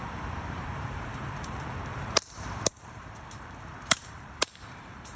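A chain whip being swung and cracked: a string of sharp cracks, the loudest coming in two pairs about half a second apart, over a steady low rumble that drops away at the first loud crack.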